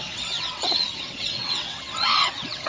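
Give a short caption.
Sarus cranes giving courtship display calls, a series of loud trumpeting calls, mixed with the calls of other birds.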